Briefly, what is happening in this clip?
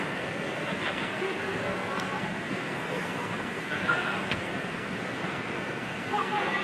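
Football players shouting calls to each other across the pitch.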